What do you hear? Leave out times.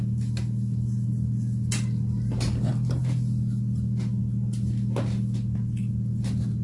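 Small brushed DC motor, coupled to a stepper-motor generator, running with a steady hum. Scattered clicks and knocks of a light bulb and wires being handled sound over it.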